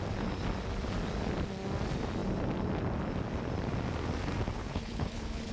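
Quadcopter drone's propellers humming steadily, with wind rushing over the microphone.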